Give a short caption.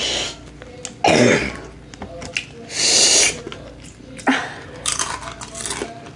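Crunching and chewing of Takis Fuego rolled tortilla chips close to the microphone.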